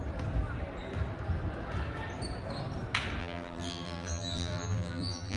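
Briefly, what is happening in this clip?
Crowd chatter in a gymnasium with a basketball bouncing on the hardwood.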